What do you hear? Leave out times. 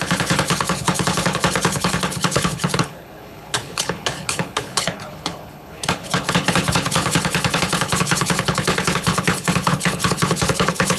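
Two metal spatulas chopping Oreo cookies into ice cream base on the frozen steel pan of a rolled-ice-cream machine.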